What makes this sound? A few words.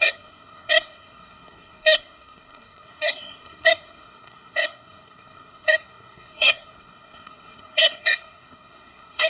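woodpecker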